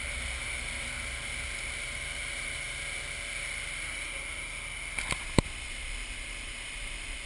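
A steady low rumble, broken about five seconds in by two sharp knocks a moment apart as a hand grabs the door-mounted camera.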